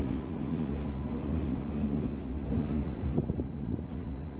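Flixtrain passenger coaches rolling past, their wheels rumbling on the rails under a steady hum. A few sharp clicks come from the wheels about three seconds in, as the last coach goes by.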